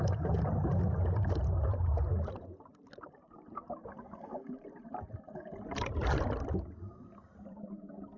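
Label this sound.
air bubbles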